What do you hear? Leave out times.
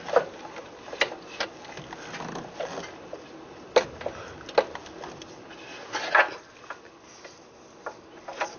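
Scattered clicks, taps and short rattles of tools and parts being handled under a pickup truck's hood.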